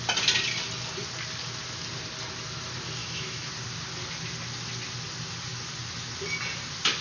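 Food frying in a sauté pan on a restaurant range, a steady sizzling hiss, with a low hum underneath. A few sharp clinks come near the end.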